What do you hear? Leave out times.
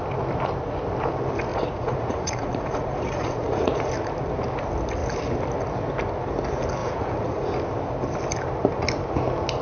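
Fingers mixing and squishing rice with fried greens on a plate, with scattered small clicks of chewing and mouth sounds over a steady low hiss.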